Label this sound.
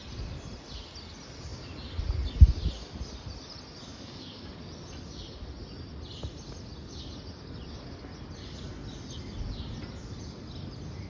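jet airliner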